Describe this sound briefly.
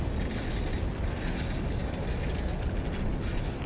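Wind rumbling on the microphone over tyre and road noise from a moving bike, with a few rattles and clacks.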